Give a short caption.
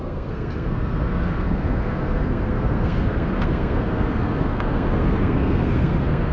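Steady wind rumble on the microphone, with a few faint clicks.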